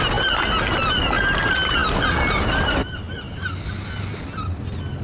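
A flock of waterbirds giving many short, repeated calls over a low, steady rumble. The calls are dense for about three seconds, then drop off sharply and carry on faintly.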